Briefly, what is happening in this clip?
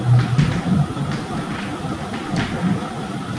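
Footsteps on a wooden parquet floor, faint clicks at an irregular walking pace, over a low murmur of distant voices.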